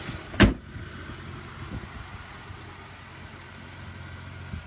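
Hood of a Porsche Macan Turbo pushed down and slamming shut with one sharp bang about half a second in. Its 3.6-litre twin-turbo V6 keeps idling underneath as a low steady rumble.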